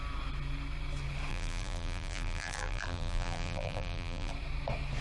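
Steady low electrical hum, with a few faint scratches and soft taps of a watercolour pencil and hand on paper, a little past the middle.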